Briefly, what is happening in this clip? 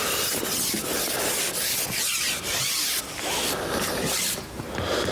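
Continuous rough rubbing and scraping noise, broken by irregular sharp knocks.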